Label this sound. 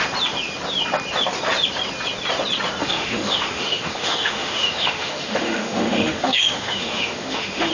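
animal calls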